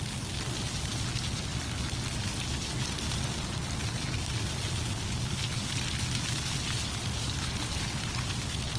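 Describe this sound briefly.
Ground-level fountain jets spraying and splashing onto wet paving stones.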